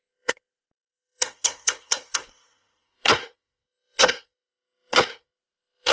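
A string of sharp clicks with silence between them: two or three at the start, a quick run of five around one and a half seconds in, then four more spaced about a second apart.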